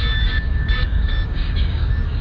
Cetatuia Park, Klausenburg, Rumänien - Cluj, Fortress Hill project, radio transmission, morse code
At the monument of Cetatuia. A recording of a soundwalk with three radio receivers of the project radio transmission on frequency FM 105. The sound of a morse code with the in five languages coded and repeated message: "the war is over"
Soundmap Fortress Hill//: Cetatuia - topographic field recordings, sound art installations and social ambiences
29 May 2014, 16:10